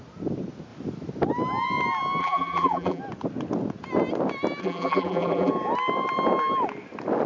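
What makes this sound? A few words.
voices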